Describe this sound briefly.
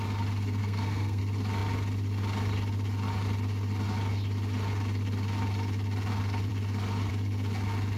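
Whirlpool ADP4108 dishwasher.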